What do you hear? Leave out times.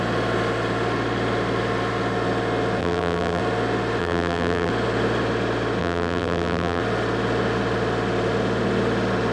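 Kubota L3301 tractor's three-cylinder diesel engine running steadily at low, even speed, with no revving.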